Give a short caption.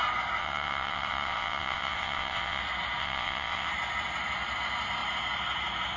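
Model train running on its layout.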